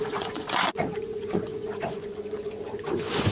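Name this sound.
fishing reel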